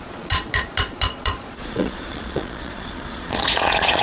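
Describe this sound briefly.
Potato starch tipped into a large glass mixing bowl, with light clinks of glass on glass.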